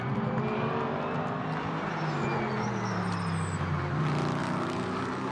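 A pack of GT race cars, led by a McLaren and a Camaro, running through a corner together: several engines at once, their pitch rising and falling as the cars lift, shift and accelerate. The sound swells about four seconds in as the cars come closest.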